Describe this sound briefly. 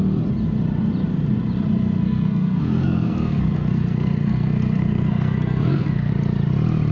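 Motorcycle engine running steadily under way, the supercharged inline-four of a Kawasaki H2, holding an even pitch throughout.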